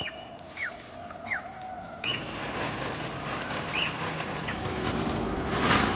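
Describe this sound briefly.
Small birds chirping.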